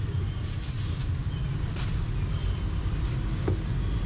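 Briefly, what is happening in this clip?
Meat cleaver chopping through a crispy-skinned roast pork leg onto a thick wooden block.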